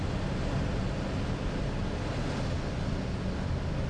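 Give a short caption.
Inside the cabin of a 1985 BMW 635CSi slowing down from about 215 km/h: heavy, steady wind and road noise over its straight-six engine, whose revs are falling.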